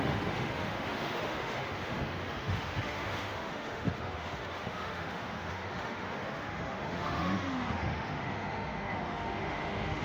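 Floodwater rushing and splashing around vehicles wading through a flooded road, with wind noise on the microphone. A low engine hum builds near the end.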